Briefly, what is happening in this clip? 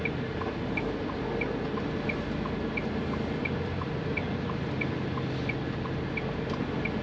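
Semi truck cab interior in slow traffic.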